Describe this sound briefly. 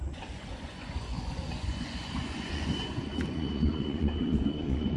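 71-931M Vityaz-M low-floor tram rolling past, its wheels on the rails rumbling louder as it goes.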